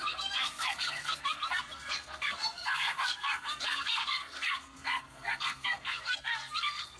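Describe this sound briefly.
Several puppies yapping and yipping over one another in a dense, unbroken stream of short high-pitched barks, with some whimpering.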